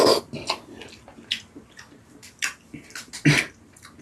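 A person slurping cup udon noodles, loudest right at the start, then chewing with soft wet mouth clicks and smacks and one louder smack about three and a half seconds in.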